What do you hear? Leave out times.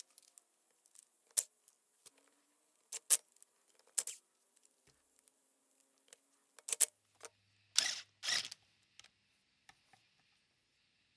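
Screwdriver and small screws clicking and tapping against the metal housing of a 1930s Syntron electric hammer as it is screwed back together, in scattered irregular clicks with a few short scraping bursts.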